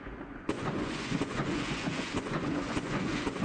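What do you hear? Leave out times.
Aerial fireworks going off in a dense, continuous barrage of bangs and crackling.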